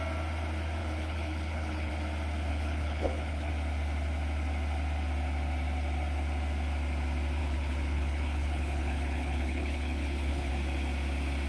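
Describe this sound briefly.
Loaded Hino 500 diesel dump truck labouring up a steep hairpin climb, its engine giving a steady low drone that slowly grows louder as the truck approaches.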